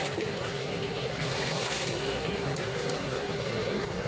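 Shallow river water splashing and swirling as a two-metre wels catfish is released from the hands and swims off, with a louder swirl about halfway through.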